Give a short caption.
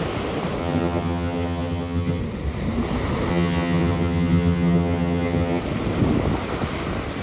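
Wind buffeting the microphone, with rushing, splashing water underneath, rising and falling in gusts.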